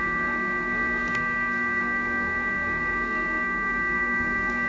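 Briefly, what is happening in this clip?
Truck horn held down in one long, unbroken blast, a steady chord of several fixed tones, sounded by an impatient driver waiting at the crossing.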